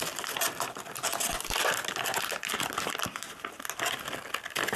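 Plastic packaging of soft fishing lures crinkling and crackling irregularly as it is handled and opened.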